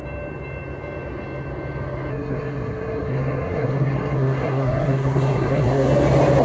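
Metra commuter train of bilevel gallery cars approaching at speed, a steady low rumble with rising wheel-on-rail noise that grows steadily louder, loudest near the end as it reaches the platform.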